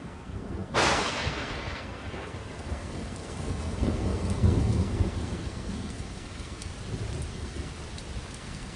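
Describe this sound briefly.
Night thunderstorm.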